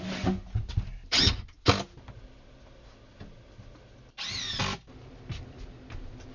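Sharp scrapes and knocks as a plywood cabinet is pushed and handled, then a cordless drill runs for about half a second, its whine bending in pitch as it drives a screw.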